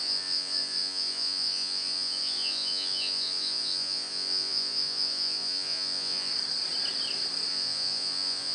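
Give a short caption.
Steady chorus of insects, a high, fast-pulsing trill.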